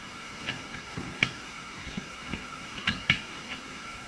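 About half a dozen light, irregular metal clicks and taps as a small screwdriver works at the nozzle of an electric desoldering gun while the nozzle is being changed.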